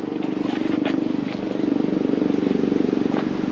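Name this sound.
engine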